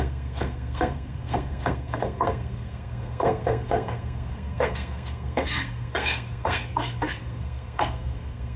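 Chef's knife chopping peppers on a wooden cutting board: quick, irregular knife strikes on the wood in short runs, over a steady low hum.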